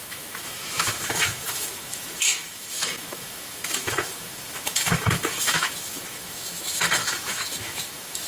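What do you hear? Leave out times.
Hands handling and twisting insulated hookup wires and a circuit board on a bench: irregular small clicks, taps and rustles.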